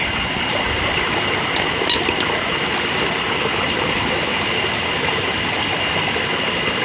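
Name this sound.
stream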